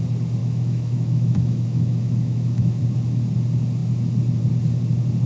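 Steady low hum with faint hiss: the recording's background room tone, with no other sound event.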